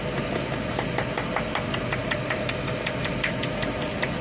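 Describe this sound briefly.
Steady kitchen background hum.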